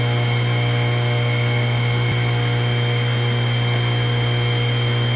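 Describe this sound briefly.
Small electric induction motor (pump 1 on a booster-pump control trainer) running with a steady electrical hum, restarted after its overload relay was reset.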